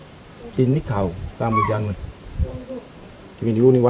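A man's voice speaking in short phrases, with faint high chirps in the background.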